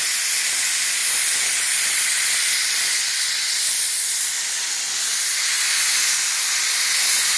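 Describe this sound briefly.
Steam locomotive No. 5553, a GWR small prairie tank engine, venting steam in a loud continuous hiss.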